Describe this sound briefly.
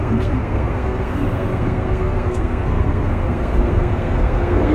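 Steady city street noise: the low rumble of road traffic passing on the street.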